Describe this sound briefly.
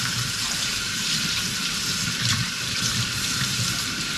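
Kitchen faucet running steadily into a stainless steel sink as a bunch of asparagus spears is rinsed under the stream, the water splashing off the spears.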